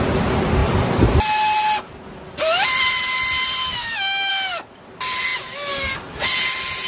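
Air die grinder with a Scotch-Brite pad cleaning the aluminium sealing surface of an oil filter housing: the tool whines in bursts of one to three seconds, its pitch stepping down as it is pressed onto the part, with short pauses between. A steady hiss comes before the first burst, which starts about a second in.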